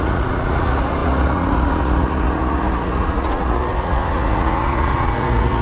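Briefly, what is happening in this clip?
KTM 525 XC quad's single-cylinder four-stroke engine under way, climbing in pitch as it accelerates.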